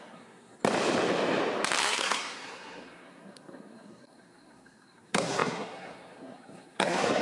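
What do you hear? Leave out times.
Consumer artillery shells fired one after another from a mortar tube: each goes off with a sharp launch bang.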